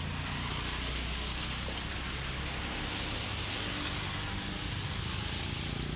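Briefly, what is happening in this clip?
Pieces of fruit deep-frying in a large wok of hot oil, a steady sizzle throughout. A motor vehicle engine runs low underneath.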